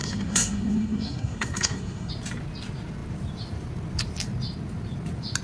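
Small birds chirping faintly in short, high, scattered calls, with light clicks in between.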